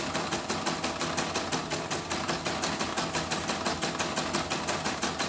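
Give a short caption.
Portable computerized embroidery machine stitching with its covers off: a steady, rapid run of even needle-stroke clatter. It is a test run with a newly replaced rotary hook, and the machine runs smoothly with no skipped stitches.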